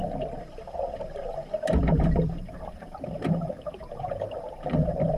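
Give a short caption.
Underwater pool sound from a scuba diver.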